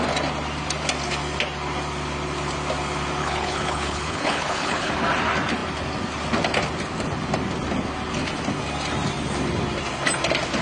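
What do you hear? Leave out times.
Mobile car crusher's engine and hydraulics running steadily while the press plate comes down on a car, its body crunching with many sharp cracks and snaps as it is flattened.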